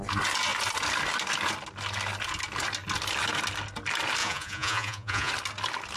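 Mussel shells clattering and scraping against one another and the sides of a stainless steel pot as they are stirred, in several surges of about a second each.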